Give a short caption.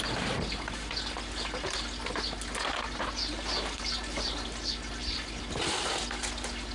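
Plastic bottles, jars and containers being picked up, handled and set down on a granite countertop.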